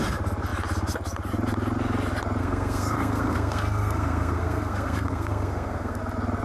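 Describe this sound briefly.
Suzuki DR-Z400S single-cylinder four-stroke engine running steadily while the bike is ridden over rocky single-track, with scattered clicks and knocks.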